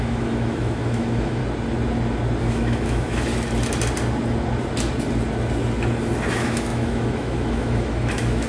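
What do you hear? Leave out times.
Socket ratchet wrench clicking as a bolt is run in on an engine timing gear: scattered clicks.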